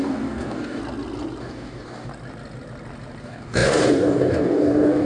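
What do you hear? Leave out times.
Ford Mustang's Gen 1 Coyote 5.0-litre V8 settles to a quieter idle.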